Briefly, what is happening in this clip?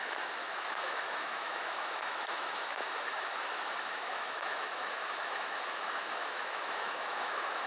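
A steady, high insect chorus.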